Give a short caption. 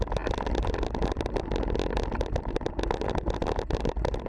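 Steady wind rush and rattling from a camera on a mountain bike riding fast down a bumpy dirt trail, with constant small knocks and clatter from the bumps.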